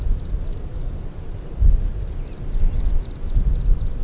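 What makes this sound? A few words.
songbird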